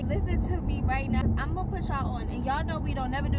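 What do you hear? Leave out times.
People talking inside a moving car, over the steady low rumble of the cabin on the road.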